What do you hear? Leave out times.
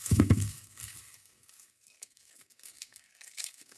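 Kitchen food-prep handling.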